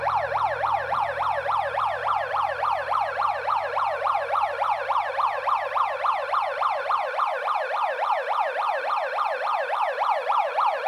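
Fast yelping siren from a handheld megaphone held up to the vocal microphone, sweeping up and down about five times a second without a break. Under it run low sustained instrument tones, which drop out a little past halfway and come back near the end at a different pitch.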